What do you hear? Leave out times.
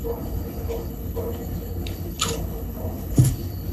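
Aluminium soft-drink can handled with small clicks of fingernails on the can and its tab.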